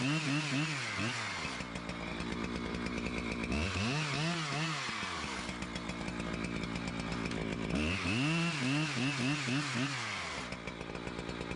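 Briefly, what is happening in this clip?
Petrol chainsaw cutting into the base of a sycamore trunk, the engine running throughout and rising and falling in pitch repeatedly as the throttle is worked through the cut.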